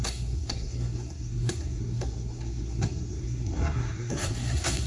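Scattered light clicks and taps, about half a dozen at irregular intervals, from hands handling a plastic diesel crankcase breather housing while seating its speed sensor. A steady low hum sits underneath.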